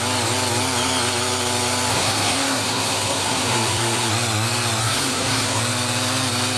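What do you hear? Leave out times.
Small engine of a CY50 walk-behind garden tiller running continuously under load, its pitch wavering slightly as the rotary tines till and weed the soil.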